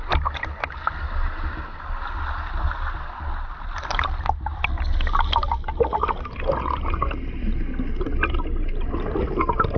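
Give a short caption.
River water sloshing and gurgling around a camera at the surface as an RC crawler truck churns through the shallows, over a steady low rumble. Several sharper splashes cut in.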